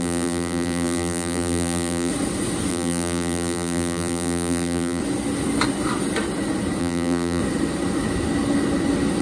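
Gas wok burner running steadily under a stir-fry, food sizzling in a steel wok, with the metal ladle scraping and knocking against the wok; two sharp clinks of the ladle come about five and a half seconds in.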